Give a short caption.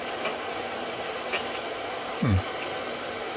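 Steady whir of running rack-server cooling fans. A few small clicks and taps come from handling metal rack-rail hardware.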